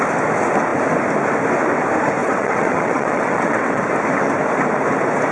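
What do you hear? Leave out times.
Loud, steady rushing of tsunami floodwater surging through streets.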